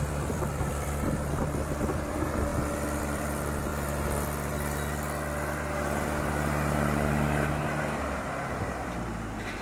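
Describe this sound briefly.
Diesel tractor engines running hard under heavy pulling load: a Mahindra 575 DI XP Plus and a New Holland 3630 straining to drag a loaded sand trolley.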